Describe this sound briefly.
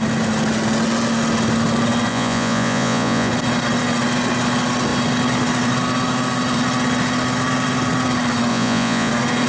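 Vintage snowmobile's two-stroke engine running steadily at trail speed, heard from aboard the sled.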